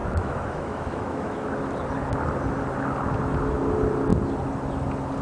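Steady hum of a vehicle engine, with a few separate sharp taps of a woodpecker pecking at the wooden utility pole, the clearest about two thirds of the way through.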